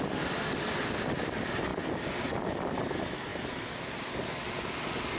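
Motorbike and scooter traffic heard from a moving motorbike: a steady rush of engine and road noise, with wind on the microphone.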